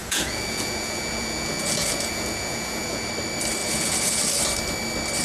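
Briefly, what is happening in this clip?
Industrial sewing machine stitching a jacket seam.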